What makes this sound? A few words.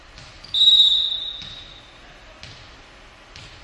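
referee whistle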